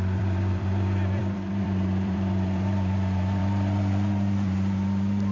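GAD twin-turbocharged Lamborghini Aventador LP700-4's V12 engine idling steadily, with a brief small dip a little under one and a half seconds in.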